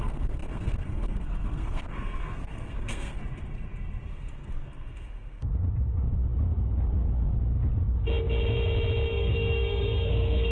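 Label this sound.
car horn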